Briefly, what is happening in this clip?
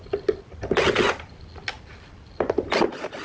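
Cordless drill-driver backing screws out of a subwoofer cabinet's metal panel, in about a dozen short runs with pauses between.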